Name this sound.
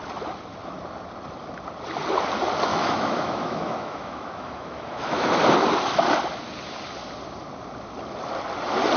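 waves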